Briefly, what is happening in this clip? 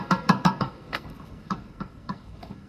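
Handling noises while waste motor oil is put into the engine through a funnel from a bucket.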